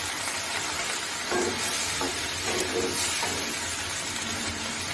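Tomato curry, just thinned with water, sizzling in a nonstick frying pan as a spatula stirs it. There is a steady hiss, with a few soft stirring sounds in the middle.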